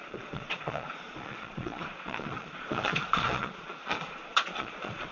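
A player's footsteps scuffing and stepping on gritty concrete stairs and floor, irregular and uneven, with rustling of gear and clothing and a few sharper knocks.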